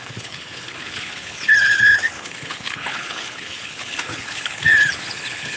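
Bicycle ridden over a rough dirt track: faint rattling and bumps, with two short high squeaks, one about a second in and another about four seconds in, the second along with a thump.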